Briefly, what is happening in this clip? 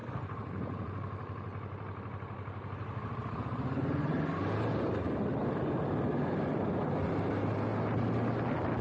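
Motorcycle engine running at low speed, its revs rising and falling during slow manoeuvres.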